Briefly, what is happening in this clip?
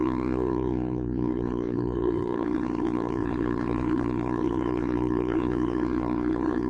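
KTM RC 390's single-cylinder engine through an Akrapovic exhaust, running at a steady cruising speed.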